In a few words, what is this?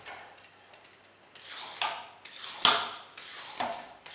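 vegetable peeler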